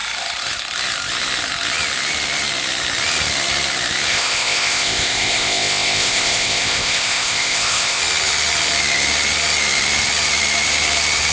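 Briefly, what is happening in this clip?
Worx cordless mini rotary hammer drilling a 10 mm hole into concrete.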